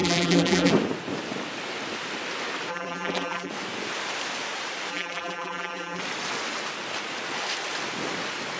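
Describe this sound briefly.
Water rushing through three open dam spillway gates and churning into whitewater below, a loud, steady rush of heavy spring flow.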